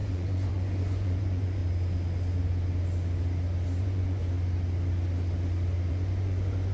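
Steady low hum inside a Moscow Metro car standing at a platform with its doors open: the train's onboard equipment and ventilation running while it waits.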